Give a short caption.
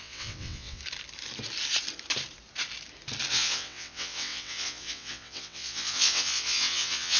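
Thin tissue paper crinkling and rustling as gloved hands fold it into a packet, with scattered low knocks of hands on the cutting mat.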